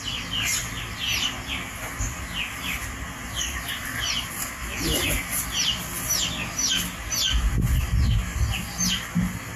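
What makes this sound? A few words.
rooster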